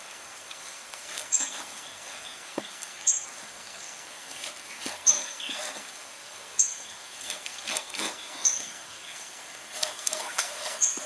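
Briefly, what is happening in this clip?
Cleaver knocking on a cutting surface while slicing seared beef.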